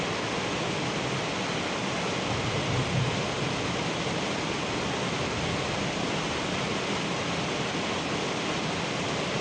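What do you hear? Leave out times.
Heavy rain pouring steadily onto wet asphalt pavement, an even hiss of countless drops splashing on the waterlogged surface.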